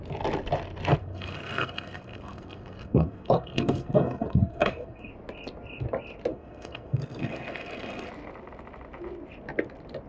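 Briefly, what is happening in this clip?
Pomegranate pieces being crushed in a hand-held metal lever juicer: crunching and squishing of the fruit with clicks and knocks from the press.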